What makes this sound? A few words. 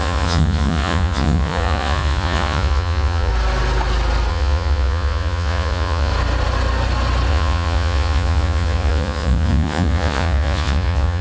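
car exhaust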